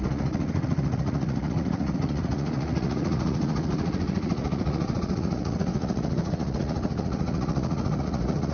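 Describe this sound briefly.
Railcart (rail speeder) rolling along an old track, its small engine running steadily under the rattle of its wheels on the rails.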